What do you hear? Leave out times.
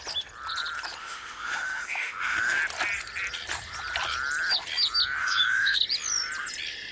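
Birds calling.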